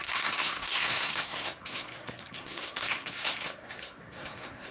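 Crinkly rustling and light clicks of a clear photopolymer stamp sheet and card being handled on a desk, busiest in the first two seconds, with a sharper click about three seconds in.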